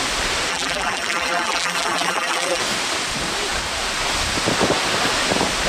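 Steady rushing roar of a big waterfall plunging close by. In the last couple of seconds wind buffets the microphone in uneven gusts.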